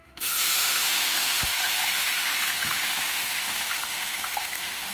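Sliced onions dropped into hot oil in a stainless steel pot, bursting into a loud deep-fry sizzle just under half a second in. The sizzle stays loud and dense, easing slightly over the following seconds.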